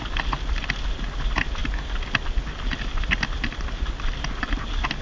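Running footsteps of several runners on tarmac, a quick irregular patter of shoe strikes, over a steady low rumble from the buggy rolling on the road and wind on the microphone.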